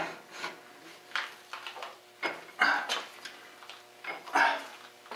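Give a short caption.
Irregular metal clinks and clanks from a metal lathe's chuck and tooling being handled as a brass piece is chucked and the quick-change tool post is worked.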